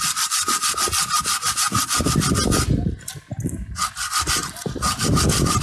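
A hand saw cutting through firewood in quick back-and-forth strokes, with a short pause about three seconds in and louder strokes near the end.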